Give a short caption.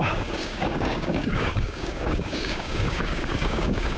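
Mountain bike riding down a rough trail: tyres rumbling over dirt and roots, with constant clattering knocks from the bike and wind buffeting the microphone.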